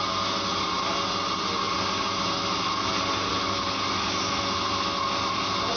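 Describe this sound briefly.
A machine runs with a steady drone and hum, unchanging throughout, while milk is poured from a steel can into a steel measuring jug.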